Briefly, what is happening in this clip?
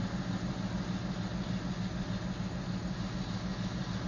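Bangladesh Railway diesel locomotive.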